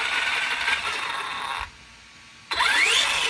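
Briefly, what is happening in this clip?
Kyosho Mad Van VE RC monster truck's electric motor and drivetrain whining with its wheels spinning freely off the ground under throttle.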